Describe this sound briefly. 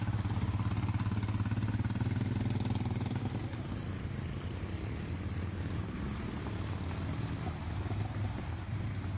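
Single-cylinder Honda ATV engine running steadily at low throttle while wading through deep water.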